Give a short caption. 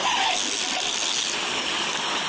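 Okuma Stratus-V spinning reel being cranked as line is reeled in against a bent rod, with the steady rush of river water behind it.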